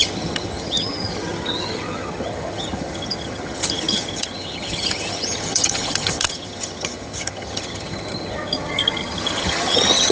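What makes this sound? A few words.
birds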